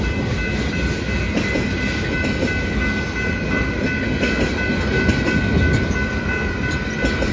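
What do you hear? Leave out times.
Loaded flatcars of a long freight train rolling past: a steady low rumble of steel wheels on rail with clickety-clack over the joints. A steady high-pitched tone sits above it.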